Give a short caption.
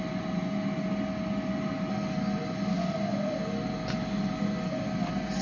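Canister vacuum cleaner running steadily, a constant hum with a steady whine above it, while its floor nozzle is pushed over carpet tiles.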